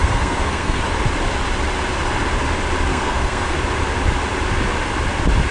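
Steady background noise from a desk microphone: a low rumble with a hiss above it, and a faint knock near the end.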